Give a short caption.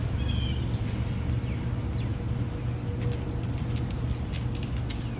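Steady low outdoor background rumble at a railway platform.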